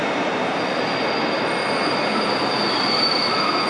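A passenger train hauled by a PKP EP07 electric locomotive running into an underground platform: a steady rumble of the train, with a thin, high-pitched wheel squeal setting in about a second in as it slows to a stop.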